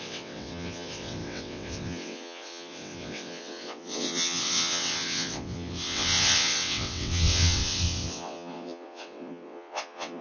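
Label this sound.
pouring water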